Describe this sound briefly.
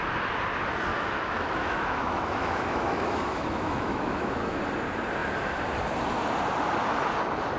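Airbus A350-900 jet engines (Rolls-Royce Trent XWB) at takeoff thrust as the airliner lifts off and climbs away.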